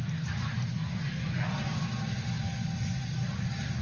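Steady low rumble and hiss of ambient sound at the launch pad around a fuelled Falcon 9 rocket, with a brighter high hiss joining about one and a half seconds in.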